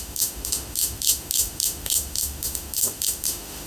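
Fingernails tapping on the small glowing bulbs of a string light: quick, irregular clicks, several a second, which stop about half a second before the end.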